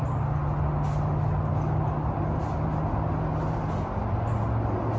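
A steady low engine drone, dropping slightly in pitch about three and a half seconds in.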